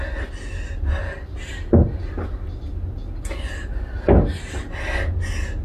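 Two dull thumps about two and a half seconds apart, against faint low background noise.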